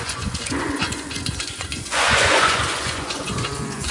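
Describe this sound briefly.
Sheep bleating.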